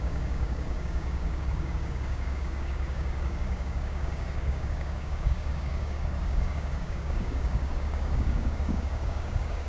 Radojewo, forest road parallel to Warta river - magpies
magpies having an argument high in the trees. their screams reverberate in the nearby forest. (sony d50)